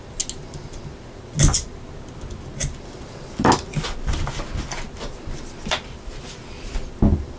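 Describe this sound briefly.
Scattered clicks and knocks of tools and resin model parts being picked up and set down on a workbench cutting mat.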